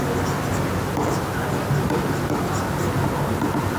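A pen writing by hand, very faint over near silence: a handful of light taps and scratches at irregular intervals.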